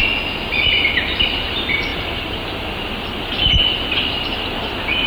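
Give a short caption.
Bald eagle calling: faint, high-pitched chittering chirps in short series, the alert calls of an eagle on guard against a possible intruder.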